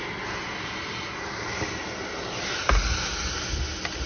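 Handheld steamer hissing steadily. About three seconds in there is a sharp knock, then low bumps as the comic book is handled.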